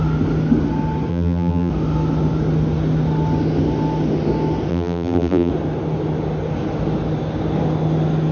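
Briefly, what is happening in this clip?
Subway trains in an underground station: a steady electric hum.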